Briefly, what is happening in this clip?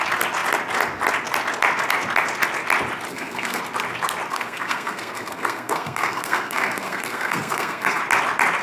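Applause, with single sharp claps standing out above the rest.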